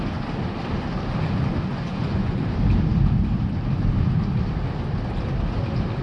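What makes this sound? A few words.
rain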